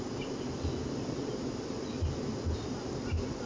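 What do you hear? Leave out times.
BeeWeaver honey bee colony humming steadily in an observation hive.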